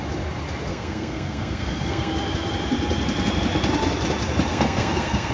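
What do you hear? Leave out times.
DART electric multiple unit pulling out of the station: its traction motors whine, rising in pitch as it gathers speed, over the clatter of the wheels on the rails.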